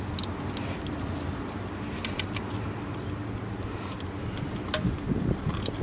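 Plastic electrical connector of a car-door wiring harness being handled and worked by hand: scattered light clicks and rattles. A low steady hum runs underneath.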